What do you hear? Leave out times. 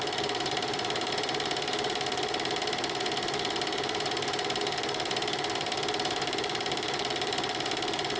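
Film projector running: a steady, rapid mechanical clatter with a constant whine, unchanged throughout.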